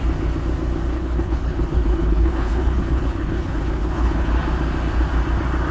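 Car engine idling while the car stands in traffic, a steady low rumble heard from inside the cabin.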